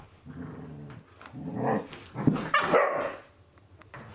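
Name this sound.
dog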